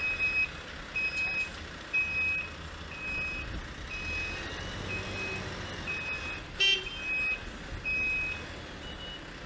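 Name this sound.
reversing alarm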